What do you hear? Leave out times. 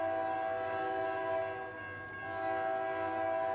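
The diesel locomotive's chime air horn sounds five long blasts: two close together.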